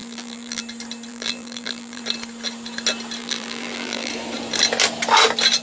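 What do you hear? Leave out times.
Restored forged bench vise being worked: its handle is turned and the movable jaw and slide are run out, giving irregular metallic clicks, clinks and knocks, with a steady low hum underneath.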